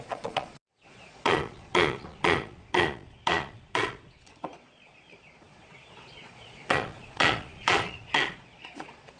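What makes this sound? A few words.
hammer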